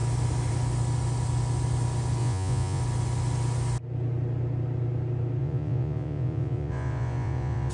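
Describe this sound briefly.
Airbrush spraying paint with a steady hiss, broken by many brief stops of the trigger, over a steady low hum.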